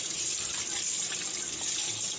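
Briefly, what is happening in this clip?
Tap water running and splashing in a stainless steel sink as a plastic coffee powder box is rinsed under the stream to wash out coffee grounds.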